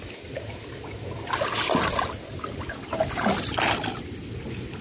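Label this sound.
paddle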